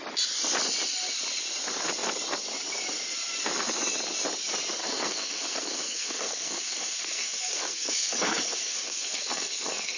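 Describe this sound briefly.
A few knocks as the log is set in the clamp.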